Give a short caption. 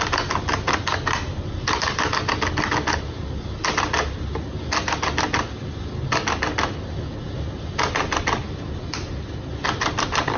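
A plastic Coffee-mate pouch crinkling and crackling as milk powder is shaken out of it into a Thermomix bowl.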